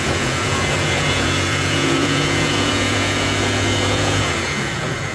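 Electric food chopper's motor running steadily with a low hum as it minces food. Near the end it is switched off and spins down.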